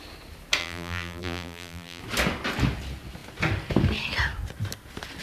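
A person's soft, whispered voice, with rustling and knocks from the phone being handled close to the microphone.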